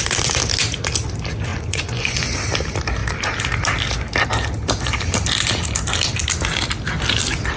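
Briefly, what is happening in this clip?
Serval chewing raw chicken wings.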